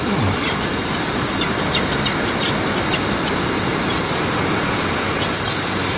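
Steady, even rushing noise with a few faint short chirps, like distant bird calls, between about one and a half and three seconds in.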